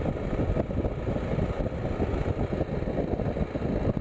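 A vehicle driving along at road speed: steady engine and road noise under a heavy, fluttering wind rumble on the microphone.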